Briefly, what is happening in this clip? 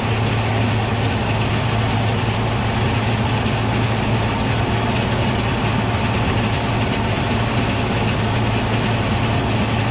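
Tractor engine running steadily under load, driving a PTO-driven John Deere flail chopper that is chopping grass: a constant low hum with a steady rushing hiss over it.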